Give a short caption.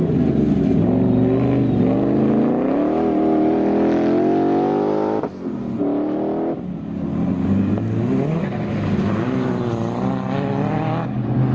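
Autocross race car engines revving hard, pitch rising and falling through gear changes and lifts as the cars slide around a dirt track.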